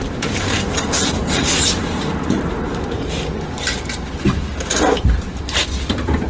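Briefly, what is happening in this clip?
Copper pipe and fittings being handled and fitted by hand: scattered light metallic clicks, knocks and scraping.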